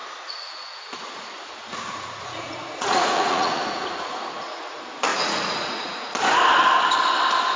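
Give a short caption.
Badminton doubles rally in an echoing hall: rackets striking the shuttlecock, shoes squeaking on the court and players' voices.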